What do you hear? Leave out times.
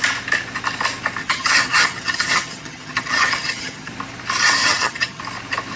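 Stiff clear plastic blister packaging of a diecast toy car being handled and opened.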